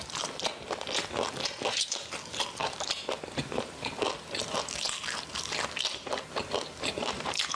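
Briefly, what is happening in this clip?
Close-miked crunching and chewing of crispy fried food: a rapid, irregular run of sharp crisp cracks as each mouthful is bitten and chewed.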